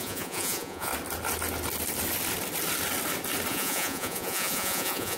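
Clear plastic wrapping crinkling and rustling with many small irregular crackles as a long plastic-wrapped pipe is handled.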